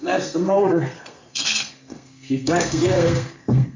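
Metal hand tools and engine parts clinking and clattering in a few short clusters, with one sharp, loud knock near the end.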